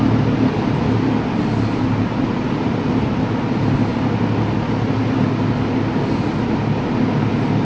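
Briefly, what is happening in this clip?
Air King MR20F box fan with a Westinghouse motor running on a reduced speed setting: a steady rush of air over a low motor hum.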